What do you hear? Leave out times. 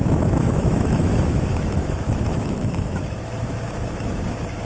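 Toyota Hilux 4x4 driving off-road: its engine runs under a rough, choppy rumble of the truck working over the track.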